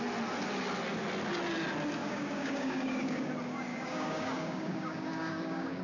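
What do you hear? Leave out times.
Classic touring cars' racing engines running hard as a group of cars passes the fence.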